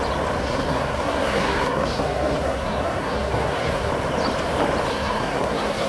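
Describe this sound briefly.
Steady outdoor rushing noise by a river, with short, faint high chirps of small birds scattered through it.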